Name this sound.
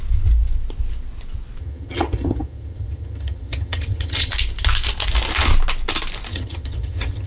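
plastic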